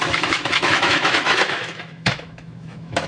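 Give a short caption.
Kitchen handling sounds: rummaging and clattering bursts with sharp clinks of glassware, a jar and utensils as drink ingredients and a measuring spoon are set out on the counter.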